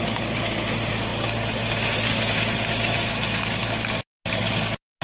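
Compact tractor's diesel engine running steadily while a rotary tiller works the soil. From about three and a half seconds in, the sound drops out to dead silence three times, each time briefly.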